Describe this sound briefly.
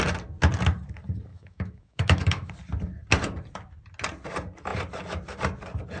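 Plastic drain-pump filter plug of an Indesit IWB5113 washing machine being worked back and forth by hand, giving a fast, irregular run of clicks and knocks with a few short pauses. It keeps catching because hair clips are jammed inside the filter.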